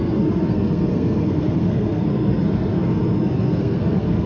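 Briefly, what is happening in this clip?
Steady cabin noise of a jet airliner in flight, heard from a window seat beside the turbofan engine: an even, unbroken rumble of engine and airflow, heaviest in the low range.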